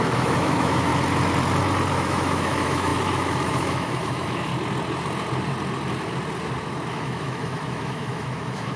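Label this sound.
truck engine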